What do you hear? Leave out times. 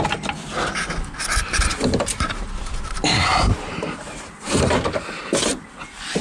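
Scattered clicks, knocks and scrapes of a replacement engine mounting being worked into its location under a car.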